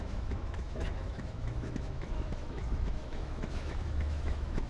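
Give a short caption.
Inline hockey skates with 85a urethane wheels striding fast over rough city asphalt: a constant low rolling rumble with frequent small clicks and knocks from the strides and the cracks in the pavement.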